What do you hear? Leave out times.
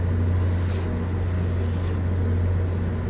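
Steady low engine drone that holds the same pitch and level, with a few faint brief hisses over it.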